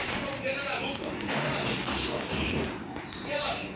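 Indistinct talking in the background, with one loud thump about one and a half seconds in.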